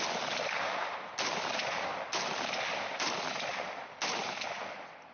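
Six rapid rifle shots from a Browning BAR MK3 DBM semi-automatic in .308 Winchester, about one a second, each followed by a long rolling echo.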